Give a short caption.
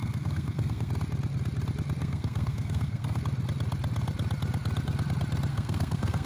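Harley-Davidson Shovelhead V-twin engine running steadily through short open exhaust pipes.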